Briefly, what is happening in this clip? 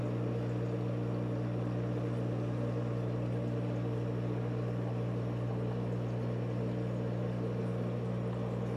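Reef aquarium's pumps and sump running: a steady electrical hum with water flowing underneath it.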